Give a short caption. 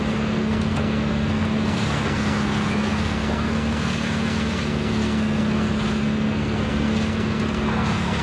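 Tree-service brush chipper running with a steady, unbroken engine drone.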